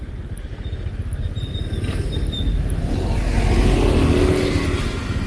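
Ride on the back of a moving motorcycle: wind buffeting the microphone with road and engine noise underneath. It grows louder about halfway through.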